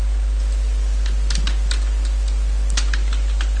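Computer keyboard keys being typed in scattered, irregular clicks, over a steady low electrical hum.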